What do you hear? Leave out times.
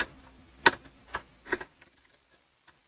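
A few faint, sharp, irregular clicks of a Phillips screwdriver seating in and turning a screw on a Singer Simple 3221 sewing machine, loosening it.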